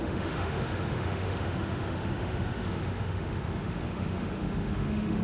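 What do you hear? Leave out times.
Steady rumble of trains and road traffic.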